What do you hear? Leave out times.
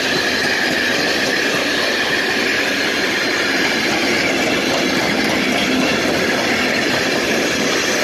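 Container freight train passing close by.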